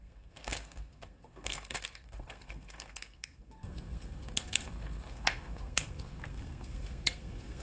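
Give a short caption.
Dumplings sizzling in a sweet-spicy gochujang glaze in a frying pan, stirred with a spatula as the sauce cooks down.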